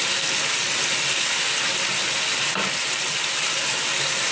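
Chicken strips sizzling steadily in vegetable oil in a frying pan, with a single light tap a little under three seconds in.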